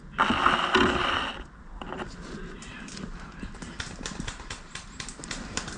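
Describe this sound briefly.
Footsteps crunching through dry leaves and twigs: a run of small, irregular crunches.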